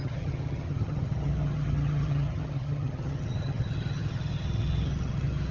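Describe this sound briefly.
Motorcycle engine running on the move through traffic, its low note rising and falling with speed.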